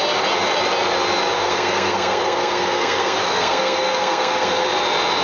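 SKJ350 pellet mill running steadily under load, pressing pellets: a loud, even mechanical whir with a faint steady high whine over it.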